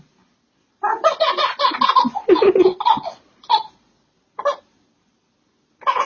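Baby laughing in bursts: a run of quick giggles about half a second in, then a few short single laughs spaced apart.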